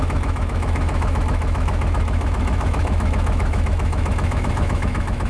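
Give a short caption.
Small boat's inboard engine running steadily with a low, even throb.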